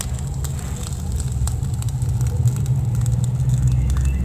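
An egg frying on a banana leaf in a hot wok without oil, the leaf and egg giving off irregular crackles and pops over a steady low hum.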